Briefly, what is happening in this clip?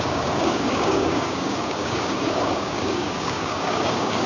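Steady rushing noise of strong wind and choppy lake water.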